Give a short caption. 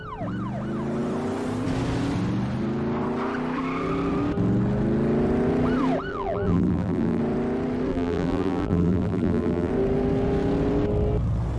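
A car engine accelerating hard, its pitch climbing over and over as it shifts up through the gears.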